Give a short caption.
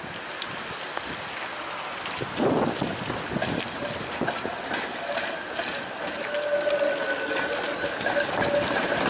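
Bombardier Flexity Outlook streetcar passing close by on wet track.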